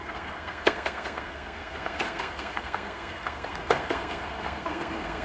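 Class 37 diesel locomotive approaching, heard faintly as a low steady rumble with a scatter of sharp clicks and clacks.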